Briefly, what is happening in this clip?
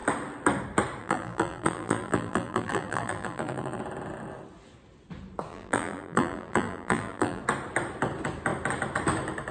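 Plastic table tennis balls bouncing repeatedly. Each run of quick clicks speeds up and dies away as a ball settles, and one run follows another.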